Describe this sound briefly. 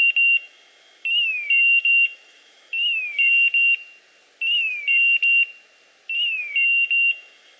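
Hunting dog's beeper collar sounding in point mode.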